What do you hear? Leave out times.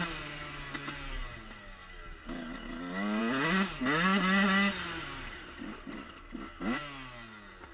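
Dirt bike engine accelerating in repeated bursts.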